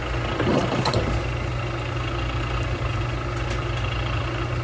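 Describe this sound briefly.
Steady machine hum from the inhalation and oxygen therapy equipment running at the cat's cage.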